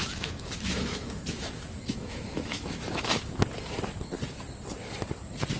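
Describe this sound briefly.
Footsteps of someone walking on a grassy dirt track, with irregular scuffs, rustles and clicks of handling noise, and a faint murmur of voices in the distance.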